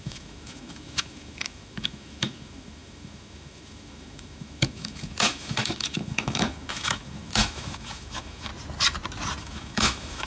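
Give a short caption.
Plastic bottom cover of a Packard Bell Dot S netbook handled and pressed down by hand, its plastic clicking and snapping in scattered sharp clicks.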